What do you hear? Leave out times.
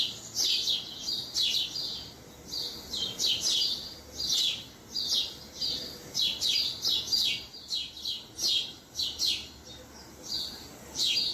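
Sparrows chirping: a flock's many short, high chirps in quick runs, with brief lulls.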